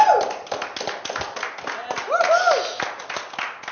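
A small group clapping with separate, irregular claps, while voices call out over it at the start and again about halfway through.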